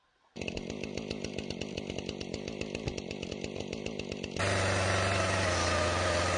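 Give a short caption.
Two-stroke chainsaw running unevenly at low speed with a pulsing beat.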